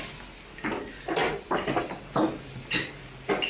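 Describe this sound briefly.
Wooden chess pieces being set down on boards and chess clock buttons being pressed during fast blitz play: a run of a dozen or so short, irregular knocks and clicks.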